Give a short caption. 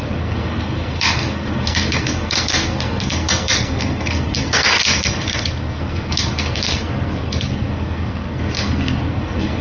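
Hands handling small parts and packaging on a workbench while fetching a replacement Face ID flex cable: scattered light clicks and taps.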